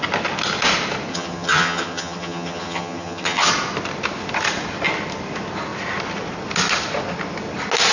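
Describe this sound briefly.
Irregular small clicks and taps of a screwdriver working the screws and plastic underside of an HP Pavilion dv6000 laptop.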